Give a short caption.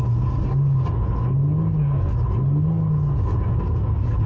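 Porsche Cayman's engine revving up and down over and over.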